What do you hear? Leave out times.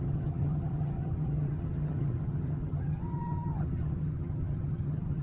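Cabin noise of an Emirates Boeing 777-300ER at takeoff power: a steady deep rumble of its GE90 engines and airflow as the jet leaves the runway and climbs.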